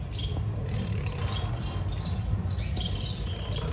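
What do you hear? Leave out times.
Finches chirping.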